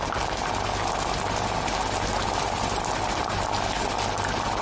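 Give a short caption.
Pot of chilli simmering: thick sauce bubbling steadily with many small pops, over a low steady hum.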